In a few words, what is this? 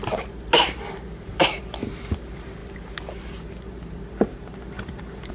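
baby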